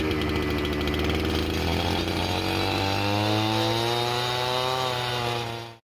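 Small gas engine of a handheld earth auger running under load as it bores a post hole, its pitch rising a little in the second half. The sound cuts off suddenly about five and a half seconds in.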